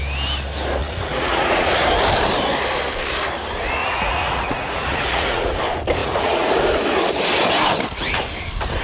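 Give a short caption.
Brushless electric motor of an Arrma Fireteam 1/7 RC truck, a Hobbywing 4082 2000 kV, whining as the truck runs at high speed on a tall 25-tooth pinion.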